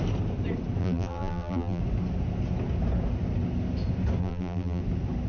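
Metra Nippon-Sharyo commuter cab car standing with its doors open: a steady low hum from the idling train, with a few footfalls and knocks of passengers boarding, the sharpest about four seconds in.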